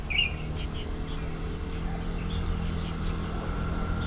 關渡防潮堤, Beitou District - birds
Taipei City, Beitou District, 關渡防潮堤, 8 November 2012, 06:31